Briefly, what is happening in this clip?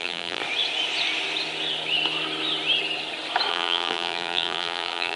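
Outdoor rural ambience: a dense chorus of birds chirping over a steady low hum.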